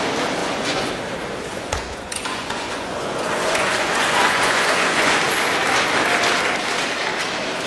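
Crowd applauding in a large sports hall, with a single thud about one and a half seconds in. The applause dies down and then swells again midway.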